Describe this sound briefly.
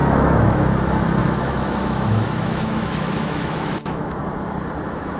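Steady low rumble of distant road traffic.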